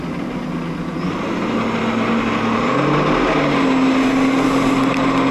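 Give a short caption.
Jet ski engine powering a flyboard.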